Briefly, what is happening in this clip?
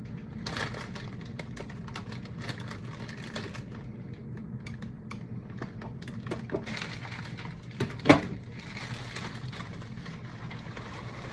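Plastic flower-bouquet sleeves crinkling and rustling as they are handled and pulled off.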